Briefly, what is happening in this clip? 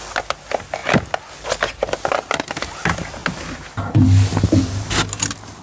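Tangled outdoor Christmas garland being untangled by hand: quick clicks and rustles of its plastic wire and bulbs.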